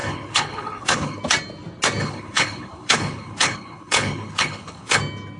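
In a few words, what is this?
hammer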